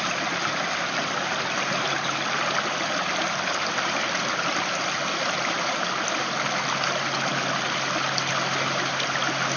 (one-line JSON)
{"title": "Cedar Creek Park, Parkway Boulevard, Allentown, PA, USA - Serene Stream", "date": "2014-12-08 07:35:00", "description": "This sound of water flowing through a stream on the edge of Cedar Creek park is one of the most calming sounds in the vicinity of Muhlenberg College", "latitude": "40.59", "longitude": "-75.51", "altitude": "89", "timezone": "America/New_York"}